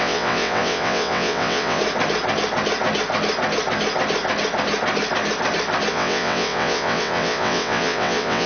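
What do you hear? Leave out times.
Single-cylinder Lister CS stationary diesel engine running steadily on waste vegetable oil, with a fast, even knocking beat.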